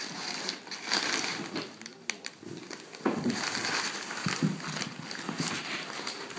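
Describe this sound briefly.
Crumpled brown packing paper crinkling and rustling as a cat rummages through it in a cardboard delivery box. The rustling comes in waves.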